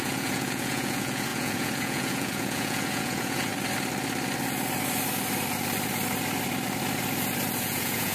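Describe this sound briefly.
Large band sawmill running steadily while its blade cuts lengthwise through a big log.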